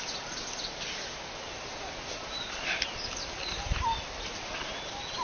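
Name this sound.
bird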